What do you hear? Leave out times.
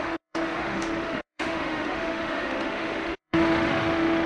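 Steady interior noise of a KLIA Ekspres airport train carriage under way.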